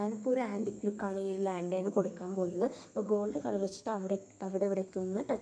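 A woman speaking in continuous short phrases.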